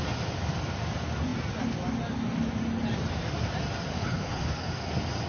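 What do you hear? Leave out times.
Ashok Leyland Viking bus's diesel engine running at cruising speed, with steady road and wind noise, heard from inside the passenger cabin.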